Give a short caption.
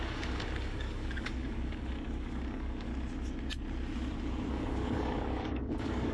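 A loaded tractor-trailer's engine runs under way with steady road noise and a low rumble.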